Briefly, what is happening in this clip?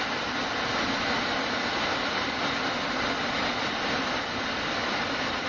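Home-built jet engine running at high power with a steady loud roar and whine.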